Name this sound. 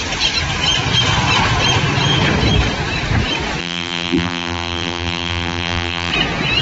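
bird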